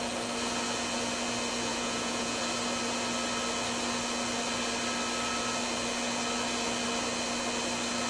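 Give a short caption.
Smithy combination lathe-mill running with a steady motor hum.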